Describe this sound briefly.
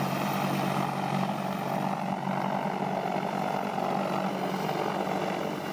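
AH-64 Apache attack helicopter flying low past, its main rotor and twin turboshaft engines running loud and steady.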